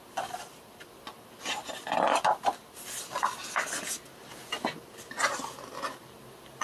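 Pages of a large photo book being turned and handled: paper rustling with light taps, loudest about two and a half seconds in.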